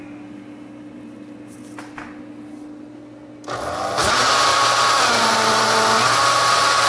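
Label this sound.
blender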